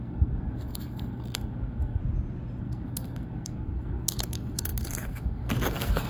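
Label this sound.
plastic wrapper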